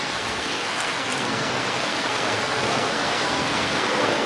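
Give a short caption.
Steady hiss of rain that grows slowly louder, with a faint low hum underneath.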